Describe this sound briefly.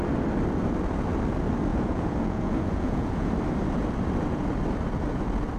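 Kawasaki Ninja ZX-6R's inline-four engine running at high, steady revs at motorway speed under a loud rush of wind.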